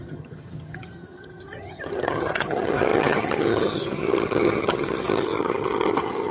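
Wheels rolling over a concrete skatepark surface: a steady rumble that comes in about two seconds in, with a few sharp clicks over joints. Faint children's voices come before it.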